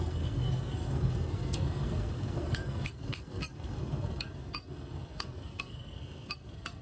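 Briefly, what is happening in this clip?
Steel spatula striking and scraping a flat iron griddle (tawa), chopping fried idlis into pieces.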